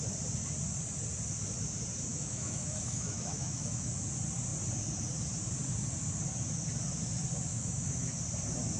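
Steady, high-pitched outdoor insect chorus buzzing without a break, with a faint low rumble underneath.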